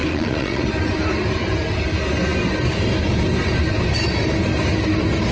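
Loaded coal hopper cars of a CSX freight train rolling past, a steady loud rumble of steel wheels on the rails.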